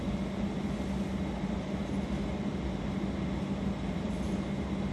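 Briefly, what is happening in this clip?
Cabin noise of a Boeing 737-800 taxiing to its stand, heard inside the cabin: its CFM56-7B engines at idle give a steady hum with a strong low drone.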